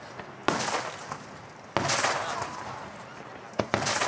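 Aerial firework shells bursting: about five sharp booms spaced irregularly, each trailing off into a fading rumble over the next second or so.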